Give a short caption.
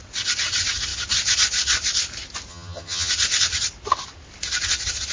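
A hand rubbing oil into a wooden karlakattai (Indian club) in rapid back-and-forth strokes, a faint rhythmic hiss of skin on oiled wood that stops briefly a few times.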